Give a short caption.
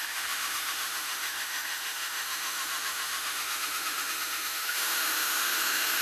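Cordless drill spinning a metal turn-signal switch lever against a Scotch-Brite abrasive pad, polishing it: a continuous motor whine whose pitch wavers as the pad drags on the rod, over a scrubbing hiss.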